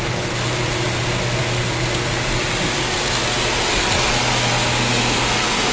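Steady machine hum with a constant hiss, unchanging throughout.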